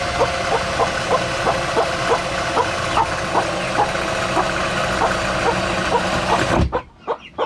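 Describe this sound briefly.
Handheld power drill spinning a round rotary head against a wooden plank, running with a steady high whine.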